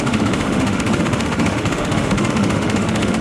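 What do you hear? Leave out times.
7.5-inch gauge miniature train running along the track.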